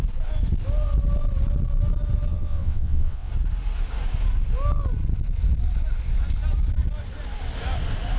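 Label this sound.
wind noise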